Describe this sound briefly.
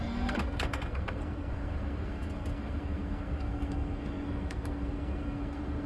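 Steady cockpit noise of a Boeing 747-400 on the ground after landing: a low rumble and hum with one steady mid-pitched tone.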